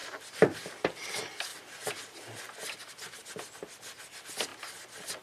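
Cloth shop towel rubbing as it wipes out a dirty throttle body, with a few small taps from hands and rag against the part.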